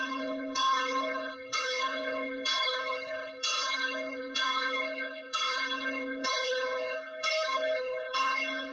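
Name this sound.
church bell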